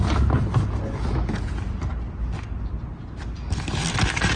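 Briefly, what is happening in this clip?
Vacuum sealer and plastic vacuum bags being handled: crinkling bag plastic and clicks and knocks from the machine's lid.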